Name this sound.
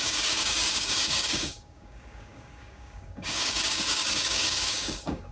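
inflating air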